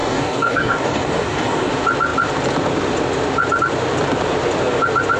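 Inside a car driving in heavy rain: a steady wash of rain and wet-road noise with the windscreen wipers sweeping. Over it, a high chirp sounds in quick threes, repeating evenly about every second and a half.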